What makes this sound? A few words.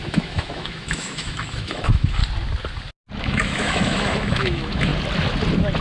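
lapping water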